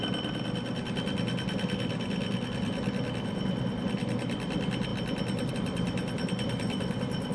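Metal lathe turning a brazed cast-iron gear while the cutting tool skims the built-up tops of its teeth. The tool strikes each tooth in turn, giving a steady, rapid clatter over the running lathe with a few steady high tones.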